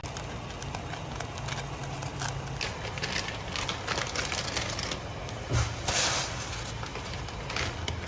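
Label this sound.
plastic packet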